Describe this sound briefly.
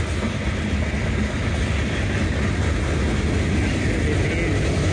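Norfolk Southern manifest freight train rolling past: a steady rumble and rattle of freight cars on the rails.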